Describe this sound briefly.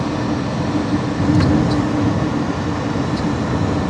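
A car driving along at steady speed, heard from inside the cabin: continuous engine and tyre rumble, with the engine note shifting a little now and then.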